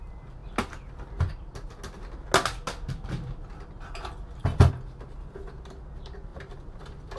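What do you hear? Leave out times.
Metal clicks, clunks and rattles of a desktop PC's steel case and drive cage being taken apart by hand.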